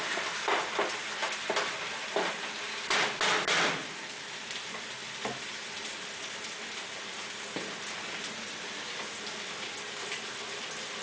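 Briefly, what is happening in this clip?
Food sizzling as it fries on the stove, a steady hiss.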